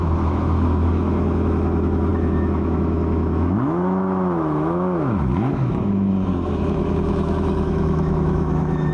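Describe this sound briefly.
Ferrari F40's twin-turbo V8 engine running hard, its pitch rising several times as it accelerates and holding steady between.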